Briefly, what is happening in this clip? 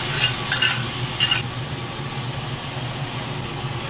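Bamboo shoots and meat sizzling in a wok while a metal spatula stirs and scrapes, with sharp clicks of the spatula striking the pan.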